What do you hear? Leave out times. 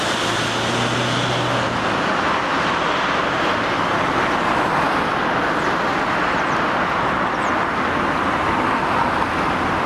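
Twin GE90 turbofan engines of a Boeing 777-300ER on landing approach: a loud, steady rush of jet noise that grows slightly as the aircraft comes closer.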